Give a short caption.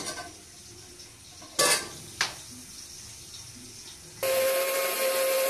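Kitchen handling sounds: a few light clicks and a loud rustle as a plastic water bottle is handled and poured.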